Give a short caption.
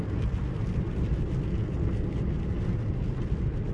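Steady low rumble of a moving car heard from inside the cabin: engine and tyre noise on wet asphalt.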